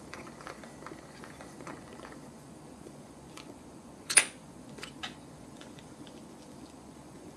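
Small plastic clicks and taps from a miniature plastic toy machine being handled, with one sharp, much louder plastic snap about four seconds in and a few lighter clicks near the end.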